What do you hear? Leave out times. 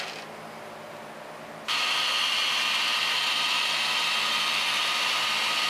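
Rokenbok toy monorail's small electric motor and plastic gears whirring as it runs along the track.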